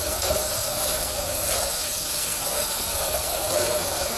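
Gravy simmering in a pan with a faint, steady sizzle, and a few soft knocks as the fried koftas go in.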